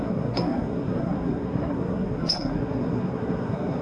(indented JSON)
{
  "title": "Trakai, Lithuania, on a lake shore",
  "date": "2018-06-03 12:30:00",
  "latitude": "54.65",
  "longitude": "24.93",
  "altitude": "145",
  "timezone": "Europe/Vilnius"
}